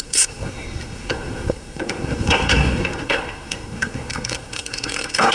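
Ratchet wrench with a 17 mm socket clicking in short, irregular runs as it tightens the nut back down on the go-kart's steering shaft, with a denser, louder run of clicks near the end.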